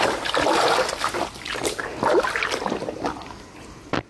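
Water splashing and sloshing as rubber boots wade through a shallow stream, fading away over the first three seconds. A single sharp click near the end.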